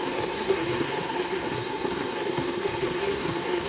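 Red KitchenAid tilt-head stand mixer running steadily at a lowered speed, its beater working flour into a thick chocolate cookie batter.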